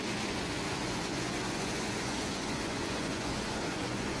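Steady, noisy city street din of traffic and the busy sidewalk: an even wash of noise with no distinct events standing out.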